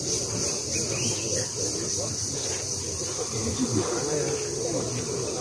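Indistinct voices of several people talking at a distance, over a steady high-pitched insect drone.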